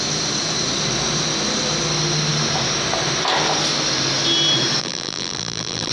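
Biogas burner flame on a single-burner gas stove, burning with a steady hiss. A single sharp click about three seconds in.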